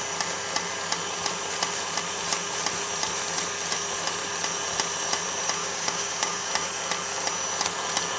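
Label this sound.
knife cutting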